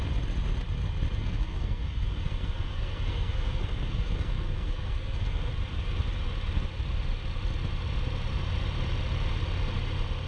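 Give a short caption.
2008 Yamaha Roadliner's air-cooled V-twin running steadily at cruising speed, mixed with steady wind noise.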